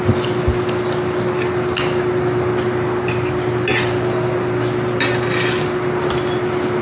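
Spoon clinking and scraping on a ceramic plate during a meal, a handful of short clicks with the loudest about four seconds in. A steady low hum runs underneath.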